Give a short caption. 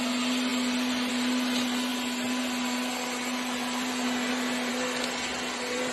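Automatic hot-air plastic welding machine running: the hot-air gun's blower gives a steady blowing noise with a steady hum.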